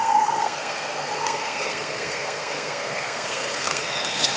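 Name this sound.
animal call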